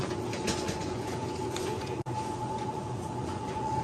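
Steady supermarket background noise: a low hum with a constant thin tone over it, the drone of refrigerated display cabinets and store equipment. It cuts out for an instant about two seconds in.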